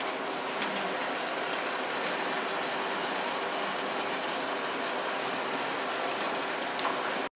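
Beer-battered chicken pieces deep-frying in hot oil in a small saucepan, with a steady sizzle and crackle. It cuts off abruptly near the end.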